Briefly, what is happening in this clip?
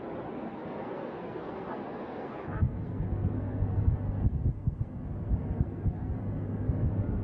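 Rushing water of a mountain stream pouring over rocks.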